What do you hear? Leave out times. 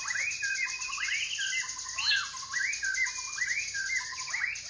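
Birds chirping and calling: many short, quickly repeated chirps and whistles over a steady high hiss, a nature ambience.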